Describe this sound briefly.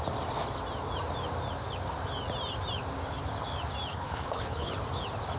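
Young chickens peeping.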